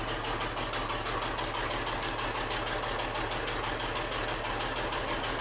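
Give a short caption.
Engine of a 1929 Ahrens-Fox fire engine running steadily at a constant speed, with an even beat of firing pulses.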